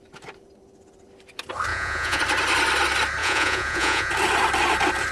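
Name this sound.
power tool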